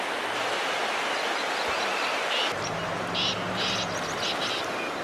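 Outdoor field ambience: a steady rushing noise with small birds chirping faintly. About two and a half seconds in the sound changes at a cut: a low steady hum comes in and the bird chirps grow louder, in quick clusters.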